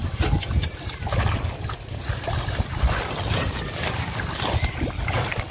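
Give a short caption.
Bare feet and hands sloshing and squelching through shallow muddy water, in irregular splashes.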